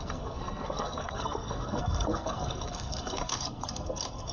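Hooked fish thrashing at the water's surface beside a kayak, with irregular splashes, then water splashing and dripping as it is scooped up in a landing net.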